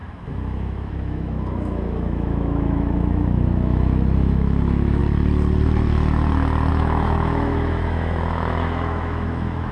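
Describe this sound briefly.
Two-stroke racing kart engines running.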